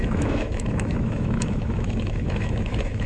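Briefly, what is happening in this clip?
Wind rushing over the microphone of a camera riding on a Specialized Enduro Comp mountain bike descending a dirt trail at speed, with a steady rumble of tyres on dirt. Frequent short clatters and clicks from the bike rattling over bumps run through it.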